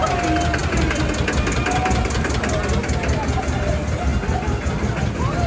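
Vintage tractor engine running slowly as it passes close by, a low rumble with a fast, even knock, with crowd voices around it.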